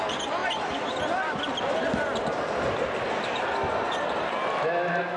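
Basketball dribbled on a hardwood court, with short bounces, and sneakers squeaking in short rising and falling chirps, over the steady murmur of a large arena crowd.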